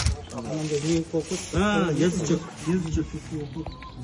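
A man talking, his words not made out, with a short rush of noise right at the start.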